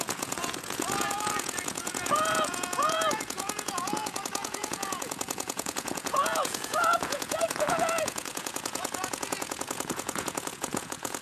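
Paintball markers firing in rapid, continuous streams during a speedball match, a dense rattle of shots throughout. Players shout over the fire at times.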